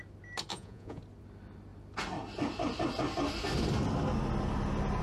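A Daihatsu Charade's swapped-in 989cc engine being started: a few clicks, then the starter cranks for about two seconds before the engine catches and settles into a steady idle. The owner says it doesn't sound good; its air filter assembly is not seated properly and the MAP sensor is not plugged in.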